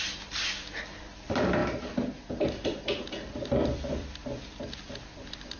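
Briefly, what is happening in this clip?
Hands working shampoo into the roots of twisted afro-textured hair: a run of soft scratchy rubbing swishes.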